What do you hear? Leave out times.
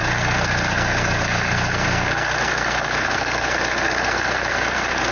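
Hyundai Santa Fe's four-cylinder common-rail diesel (CRDi 16V) idling steadily under an open hood, running well.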